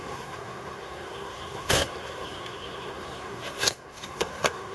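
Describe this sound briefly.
Small folding knife shaving green wood, the stick drawn along the blade braced against a tree: about six short scraping strokes at uneven intervals.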